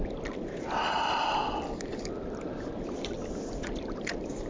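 A man's loud, breathy sigh of frustration about a second in, just after a big fish has thrown the hook, over a steady low rush of wind. A sharp click sounds just after four seconds.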